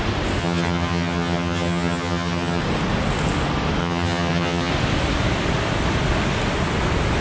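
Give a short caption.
Steady rushing of river rapids pouring over low, stair-stepped rock ledges.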